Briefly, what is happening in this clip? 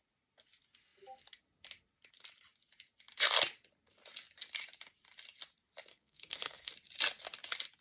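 Foil basketball card packs being torn open and crinkled by hand: stretches of crackling wrapper with a few sharp rips.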